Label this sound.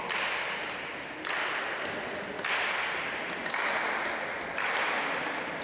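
applause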